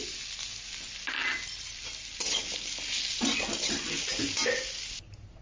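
Metal spatula stirring and scraping in a metal pan while elephant apple pieces sizzle in oil, as jaggery is being stirred in. The sizzling and scraping cut off suddenly about five seconds in.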